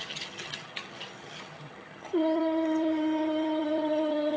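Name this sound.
human voice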